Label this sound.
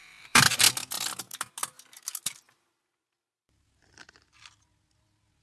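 plastic toy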